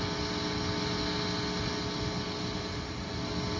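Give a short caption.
Steady electrical mains hum and buzz from an idle electric guitar rig, with the guitar not being played.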